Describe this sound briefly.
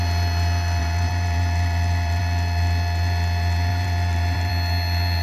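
Diesel furnace running after ignition: a steady low hum with several faint, steady higher tones above it, unchanging throughout.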